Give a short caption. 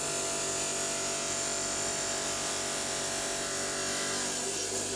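Electric stone saw running and cutting a thin slice off a stone nodule with a quartz core, a steady motor hum with a grinding, rubbing edge.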